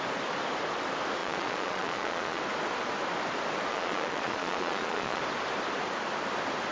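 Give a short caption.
River water rushing steadily over shallow rapids and rocks, a constant even noise.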